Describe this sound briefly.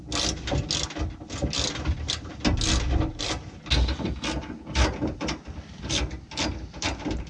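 Hand ratchet clicking in quick, uneven runs as self-tapping screws are tightened.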